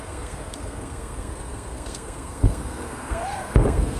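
Distant fireworks shells booming, three dull low thumps in the second half, over a steady high chirring of insects on a summer night.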